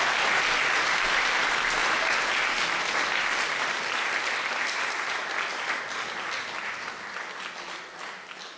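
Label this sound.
audience applause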